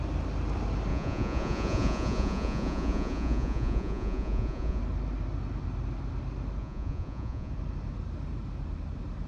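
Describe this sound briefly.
Class 43 HST diesel power car running past at close range and away.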